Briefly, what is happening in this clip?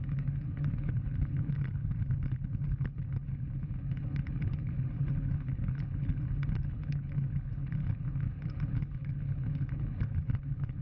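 Steady rush of wind over the microphone of a camera riding on a road bike at speed, with the tyres rolling on rough asphalt; a constant low rumble with no change throughout.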